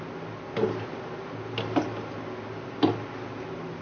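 Wooden stirring utensil knocking against the side of an aluminium cooking pot while stirring soup: four light clicks at uneven intervals, two of them close together near the middle, over a low steady hum.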